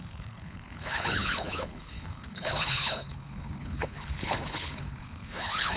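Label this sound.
fishing reel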